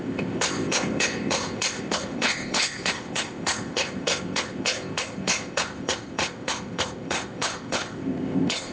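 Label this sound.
hammer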